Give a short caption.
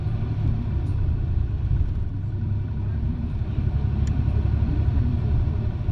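Cabin running sound of an Isuzu Erga city bus under way: a steady low diesel drone with road noise.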